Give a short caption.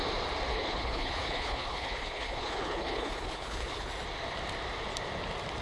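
Boeing 787-8 Dreamliner's Rolls-Royce Trent 1000 turbofans at high thrust as it accelerates down the runway.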